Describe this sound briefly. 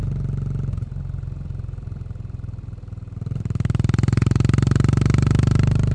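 Yamaha SR400's air-cooled single-cylinder engine running through a Goods tapered cone slip-on muffler while riding.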